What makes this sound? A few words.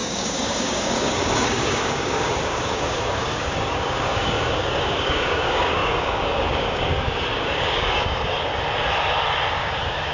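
airplane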